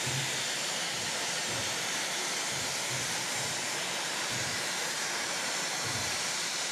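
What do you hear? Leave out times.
Steady hiss of steam escaping from the front end of the LNWR 'Coal Tank' 0-6-2T steam locomotive 58926, with irregular low rumbles underneath.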